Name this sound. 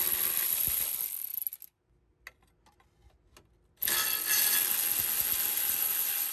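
air ratchet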